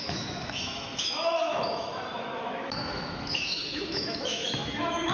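Basketball game sounds on a hardwood gym floor: the ball dribbling, sneakers squeaking in short high-pitched chirps, and players' voices calling out, echoing in the large gym.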